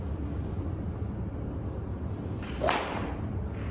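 A golf driver swung at a teed ball: a quick rising swoosh, then the sharp crack of the clubhead striking the ball about three seconds in.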